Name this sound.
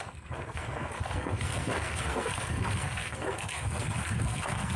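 splashing water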